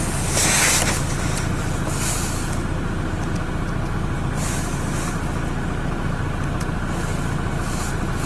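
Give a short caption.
A vehicle driving, heard from inside the cabin: a steady low road and engine rumble, with a few brief faint swishes.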